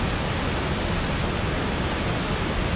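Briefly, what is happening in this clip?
A rain-swollen river rushing over a rocky cascade, a steady, unbroken noise of white water mixed with heavy rain falling.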